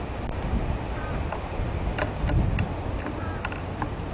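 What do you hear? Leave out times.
Sharp clicks and taps of male painted buntings pecking and cracking seed on a wooden feeding platform close to the microphone.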